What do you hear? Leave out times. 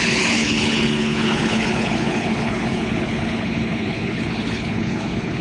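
Steady road noise inside a moving car's cabin: a constant engine hum with tyre and wind noise.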